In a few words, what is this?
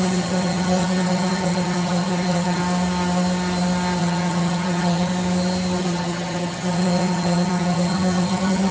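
orbital sander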